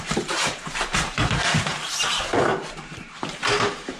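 Irregular knocks, clatter and rustling from hands-on construction work in a small framed room, with two sharper knocks about two and a half and three and a half seconds in.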